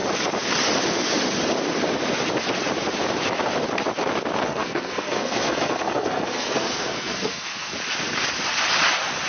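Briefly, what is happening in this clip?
Wind buffeting the microphone while moving fast down a groomed ski slope, mixed with the hiss of sliding over packed snow.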